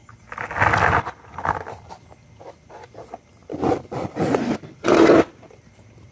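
Scraping and rubbing noises in several short bouts, the loudest about four and a half seconds in.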